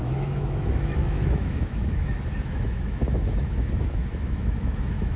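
Dodge Challenger SRT 392's 6.4-litre HEMI V8 cruising at highway speed, heard inside the cabin as a steady low rumble of engine, exhaust and road and wind noise. A steadier engine note stands out for about the first second and a half.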